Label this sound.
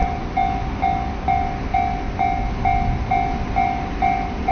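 crossing bell, train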